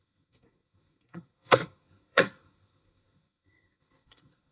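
A few sharp, irregularly spaced clicks of a computer mouse, the two loudest near the middle, with fainter ones before and after.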